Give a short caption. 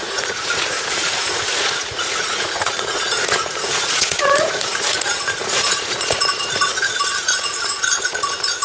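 Porcelaine hounds baying on a hare's trail.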